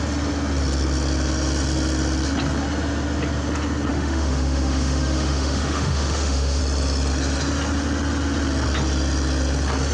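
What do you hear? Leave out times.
Komatsu PC130F hydraulic excavator's diesel engine running steadily under working load, its pitch shifting a little as the boom and bucket move, with a few short knocks.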